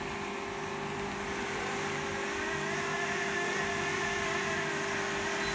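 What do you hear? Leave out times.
Dental slow-speed handpiece running steadily while polishing a child's teeth.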